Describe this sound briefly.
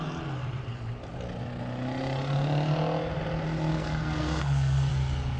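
Series 1 Lotus Seven's engine accelerating hard and easing off again and again as the car threads between autocross cones.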